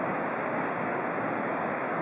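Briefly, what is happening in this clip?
Waterfall and rapids cascading over rock: a loud, steady rush of water that does not change.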